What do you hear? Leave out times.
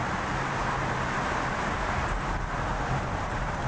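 Car engine and road noise heard from inside the cabin while driving through a narrow rock tunnel: a steady rushing drone over a low rumble.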